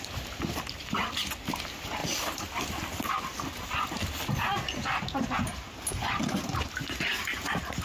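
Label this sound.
dog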